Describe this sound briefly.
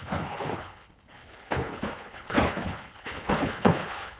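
Irregular knocks, taps and clatter in a small wooden room.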